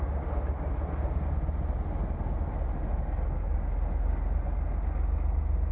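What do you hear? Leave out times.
TEM18V diesel shunting locomotive hauling open freight wagons over a level crossing.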